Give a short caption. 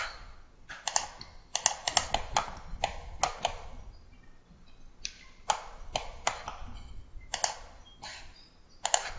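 Computer mouse and keyboard clicking: short, sharp clicks in irregular small clusters, made while selecting and welding vertices in 3D-modelling software.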